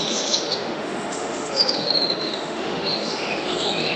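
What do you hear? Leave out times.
A small songbird singing high, quick chirping phrases and trills over the steady rush of river water.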